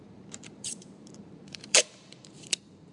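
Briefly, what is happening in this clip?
Tyvek tape strips being cut with a blade and torn from the roll.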